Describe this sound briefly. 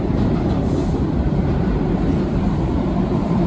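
TTC Line 2 subway train of T1 cars pulling into the station.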